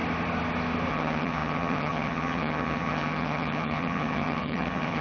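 A vehicle engine running steadily: a constant hum with steady low tones that does not change.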